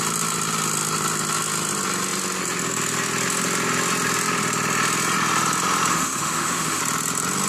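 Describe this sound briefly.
HPI Baja 5T's small two-stroke petrol engine running on its first start after the truck was stripped and cleaned.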